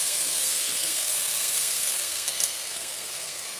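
Ginger-garlic paste and browned onions frying in hot oil in a pressure cooker pot, a steady loud sizzle while being stirred with a metal spoon. The sizzle eases slightly in the second half.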